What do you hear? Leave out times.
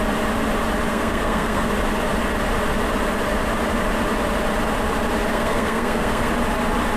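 Interior running noise of a Sapporo Municipal Subway 9000-series rubber-tyred train cruising through the tunnel between stations. It is a loud, even rumble with several steady tones held in it, and it is steady throughout.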